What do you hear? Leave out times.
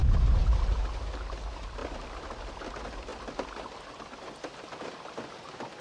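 Two deep booming footfalls of a Tyrannosaurus rex over steady rain.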